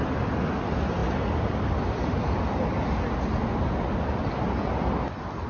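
Busy street noise: a steady rumble of road traffic that drops off abruptly about five seconds in.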